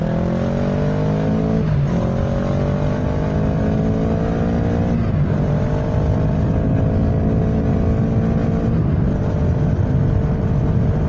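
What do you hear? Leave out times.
Kawasaki Versys 650's parallel-twin engine through a Giannelli aftermarket exhaust, accelerating hard through the gears.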